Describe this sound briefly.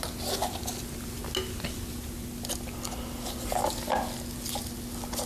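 Screwdriver driving screws into a plastic machine cover: scattered light clicks and taps of metal on plastic.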